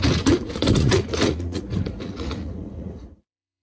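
Hard plastic parts of a DX Swordfish Zord and Megazord toy clicking and clattering as they are handled and fitted together, with several sharp clicks in the first second and a half. The sound fades, then cuts off a little past three seconds.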